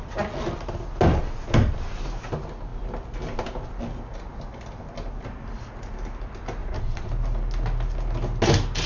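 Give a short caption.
Plastic interior door trim panel of a 2003 VW GTI being pressed and knocked onto the door: a series of sharp thumps and clicks.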